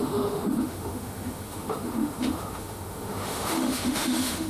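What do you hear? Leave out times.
Mostly near silence while engine oil is poured from a plastic jug into the engine's filler.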